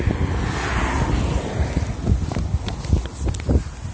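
Wind buffeting a phone microphone, a gusty low rumble, with a few sharp handling clicks in the second half as the phone is swung around.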